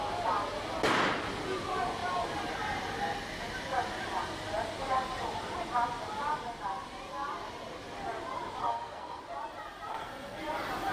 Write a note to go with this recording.
Having accompanied a friend to the train, I did a short recording with a Zoom H2n in surround mode as lots was happening: a large group of people with kids were waiting for a different train, a local one going to villages around the city. Kids were shouting and throwing firecrackers at each other. Once their train arrives, they climb in and the soundscape gives in to the more mechanical noises of the trains and signals (departing carriages, a locomotive passing by etc.)